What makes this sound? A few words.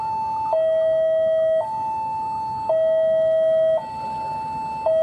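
level crossing alarm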